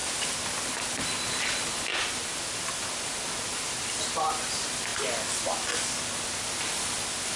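Low steady hiss of room tone with one sharp click about two seconds in and a few fainter clicks, plus brief faint murmured speech near the middle.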